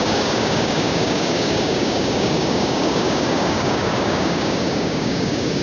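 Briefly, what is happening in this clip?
Ocean surf breaking on a sandy beach.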